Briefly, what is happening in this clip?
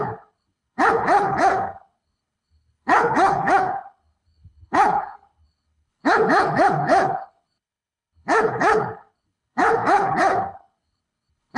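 German Shepherd barking angrily in short volleys of one to four barks, about nine volleys in all.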